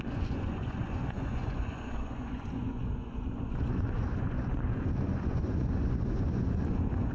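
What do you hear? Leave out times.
Silenzio 45 electric scooter riding along a gravel track: wind buffeting the microphone and tyres rumbling on the gravel, with a faint steady hum underneath.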